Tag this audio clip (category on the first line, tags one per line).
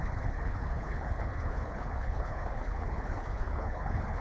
Soundscapes > Nature
alice-holt-forest
field-recording
natural-soundscape
nature
phenological-recording
raspberry-pi
soundscape